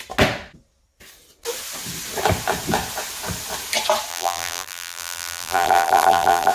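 A kitchen knife chopping on a wooden cutting board over a steady hiss, with scattered cuts and then a quick, even run of about ten chops near the end.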